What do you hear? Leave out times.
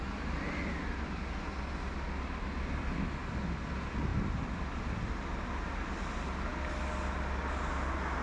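Reversing alarm on construction machinery.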